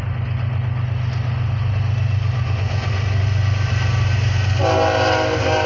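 BNSF diesel locomotive leading a freight train past, its low engine rumble growing slightly louder as it comes on. Near the end the locomotive sounds one blast of its multi-chime air horn, about a second and a half long.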